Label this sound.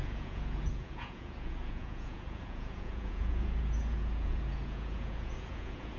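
road traffic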